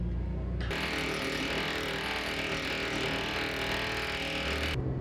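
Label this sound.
power tool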